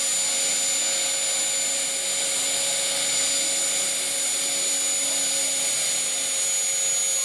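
Gazelle helicopter's Turbomeca Astazou turboshaft running steadily on the ground: a high, even turbine whine over a steady rushing hiss, with a lower hum beneath.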